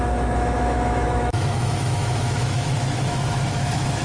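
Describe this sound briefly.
Metra commuter train departing past the platform.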